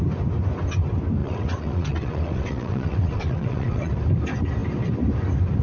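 SRT Alsthom diesel-electric locomotive no. 4145 rolling slowly through the rail yard, its engine a steady low rumble, with irregular sharp clicks from the wheels passing over rail joints and points.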